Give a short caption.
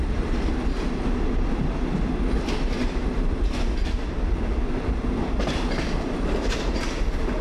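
Passenger train running through a station, heard from an open carriage window: a steady rumble with irregular clicks and clatter from the wheels over the track.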